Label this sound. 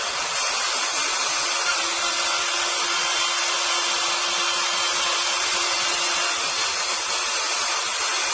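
milling spindle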